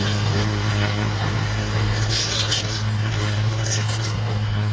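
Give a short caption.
Bulldozer's diesel engine running steadily under load while pushing soil.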